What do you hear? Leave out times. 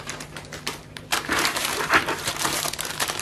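Plastic chocolate-bar and sweet wrappers crinkling and rustling as they are handled, in irregular bursts of small crackles.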